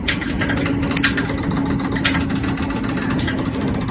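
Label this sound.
knitting needles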